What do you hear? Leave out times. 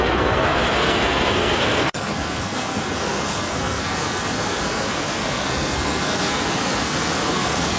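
Fast-flowing floodwater rushing and churning through a channel, heard as a steady water noise.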